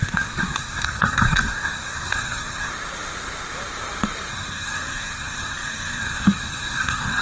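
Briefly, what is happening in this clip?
Steady rush of a waterfall, with water sloshing and splashing right at the microphone as the camera rides at the pool's surface.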